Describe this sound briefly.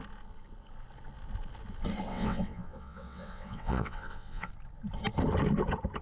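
Scuba diver breathing underwater through a regulator.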